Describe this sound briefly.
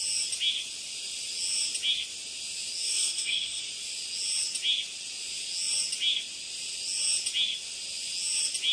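Summer insect chorus: a steady high-pitched shrill.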